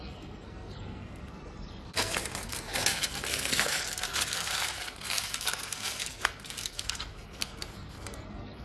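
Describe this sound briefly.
Aluminium foil crinkling and crackling as a foil packet is handled and crumpled into a ball by hand.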